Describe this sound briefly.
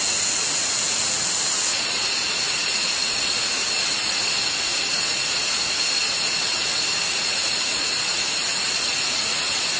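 Military jet engines running: a dense steady rushing noise with several high whining turbine tones. The mix changes abruptly a few times, as the sound switches from one aircraft to another.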